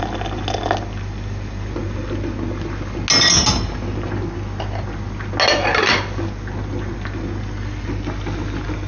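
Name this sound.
teapot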